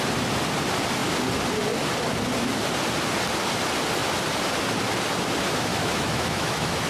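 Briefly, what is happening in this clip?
Steady rushing noise of a heavy tropical thunderstorm's rain and wind, with wind buffeting the microphone and ocean surf mixed in.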